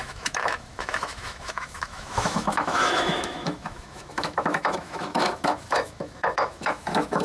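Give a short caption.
Metal hardware clicking, scraping and rattling as a bolt is worked by hand through a hole in a pickup truck's frame and body mount.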